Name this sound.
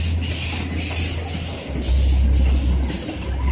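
steam locomotive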